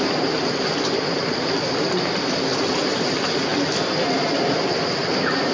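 Forest ambience: a steady high-pitched insect drone over an even rushing hiss, with a few short high chirps near the end.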